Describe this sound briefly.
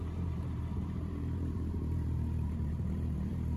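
Kawasaki GTR1400's inline-four engine starting through a BlackWidow slip-on silencer with its baffle fitted.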